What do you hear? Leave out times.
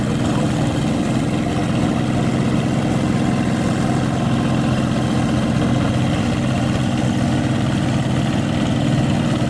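Single-cylinder diesel engines of two walk-behind hand tractors running together at high throttle as they are driven through paddy mud, a loud, steady, rapid pulsing with no let-up.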